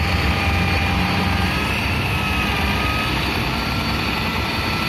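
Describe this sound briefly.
Tow truck's engine running steadily while a car is loaded onto it, with whining tones from the loading gear that step and wobble in pitch.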